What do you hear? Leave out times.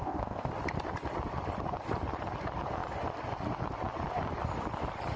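Steady wind rush over the microphone of a bicycle-mounted camera while riding a road bike at speed.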